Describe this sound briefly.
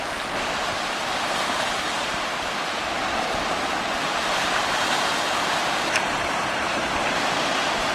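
Sea waves washing against rocks: a steady rushing hiss that swells and eases gently.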